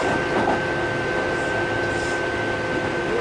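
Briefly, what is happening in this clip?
Inside a Kintetsu 8000 series electric train car: a steady hum carrying a constant high tone.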